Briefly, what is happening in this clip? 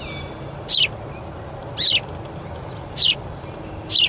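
Bird chirping.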